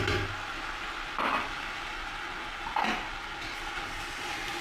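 Chicken pieces and onion sizzling as they fry in a stainless steel pot, with a spoon scraping and knocking against the pot a few times as they are stirred to keep them from burning.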